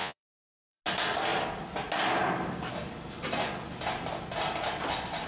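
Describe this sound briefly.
Thin sheet-iron washing machine body panels rattling, knocking and clattering as they are handled and fitted together.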